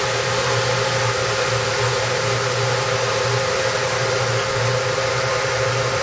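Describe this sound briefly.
Ferry engine running under way, a loud steady low drone with a constant higher hum over it, heard on board.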